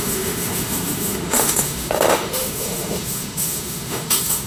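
Steel ring and open-end spanners being laid out and shifted against one another: several scattered metal clinks, the loudest a little over two seconds in.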